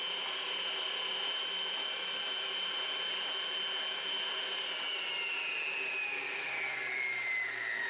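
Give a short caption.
Kenmore Elite Ovation stand mixer motor running, a steady high whine as it beats pound-cake batter.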